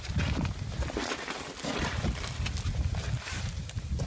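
Irregular footsteps on gravel, a few crunches a second, over a low rumble on the microphone.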